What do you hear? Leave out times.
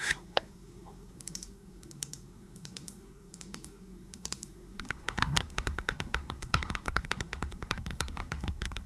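Close-miked ASMR tapping and scratching.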